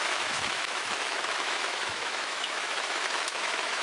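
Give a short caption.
Heavy rain falling steadily in a continuous, even hiss.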